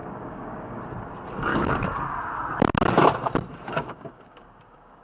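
A car crash heard from a dash camera inside the car: a rising rush of noise, then a sharp bang about two and a half seconds in with about half a second of crunching scrape, and a couple of smaller knocks after it before things settle.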